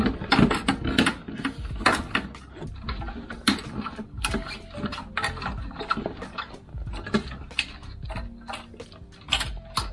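Hand tools clicking and knocking against metal in irregular strokes as they work the air-suspension compressor's mounting nuts and studs.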